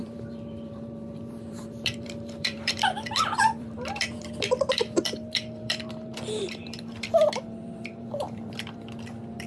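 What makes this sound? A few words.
plastic blocks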